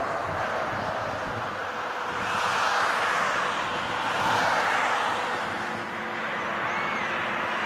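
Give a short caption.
Airbus A330 jet airliner on final approach, its engine noise growing steadily louder as it comes in low overhead.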